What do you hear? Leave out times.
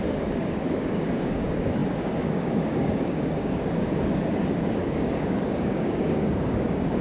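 Steady rushing of fast-flowing, churning water in a concrete canal, with wind buffeting the microphone.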